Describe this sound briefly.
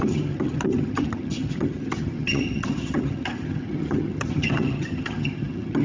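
Table tennis rally.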